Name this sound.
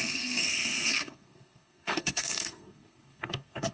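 electric screwdriver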